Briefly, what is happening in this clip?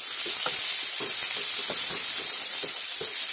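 Boiled potatoes frying in hot oil in a metal kadai, a steady sizzle, while a wooden spatula stirs them with many small irregular taps and scrapes against the pan.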